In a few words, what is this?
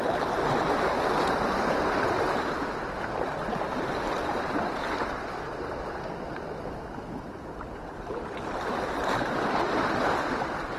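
waves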